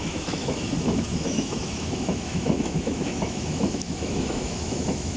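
Yellow Berlin U-Bahn small-profile train running on the tracks just below: a steady rumble of wheels on rail with irregular clicks and knocks.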